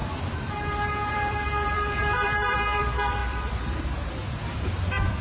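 Car horn held down for about two and a half seconds, then a quick run of short toots near the end, over the low rumble of street traffic.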